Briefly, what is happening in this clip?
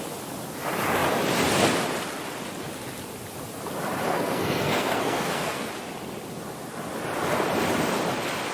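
Ocean surf.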